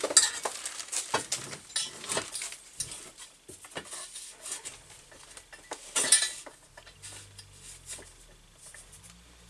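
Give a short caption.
Metal clattering and knocking as a wire-wrapped baffle is worked into a motorcycle exhaust pipe.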